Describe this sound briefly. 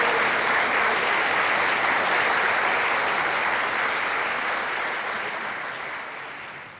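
Audience applauding: the clapping breaks out abruptly, holds steady.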